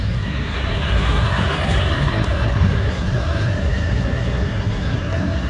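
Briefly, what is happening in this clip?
Electric motor and gears of a 1/10-scale RC crawler whining faintly as it drives through sand, over a steady bed of outdoor noise with distant voices.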